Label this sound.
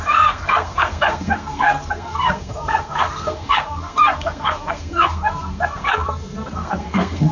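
guinea pig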